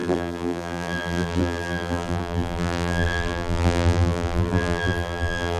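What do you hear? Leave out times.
Freight cars rolling slowly past, a steady low rumble of wheels on rail with a high-pitched wheel squeal that comes and goes several times.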